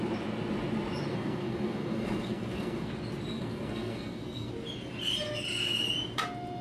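Toyohashi Railway 3500-series tram running and pulling into a stop, heard from inside the car: a steady rumble of wheels on rail, with a short high squeal about five seconds in. Near the end a sharp click is followed by a steady pitched tone.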